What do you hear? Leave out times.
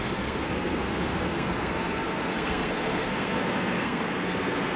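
Freight train of tank wagons rolling away on the rails: a steady rumble of wheels on track that slowly fades as the train recedes.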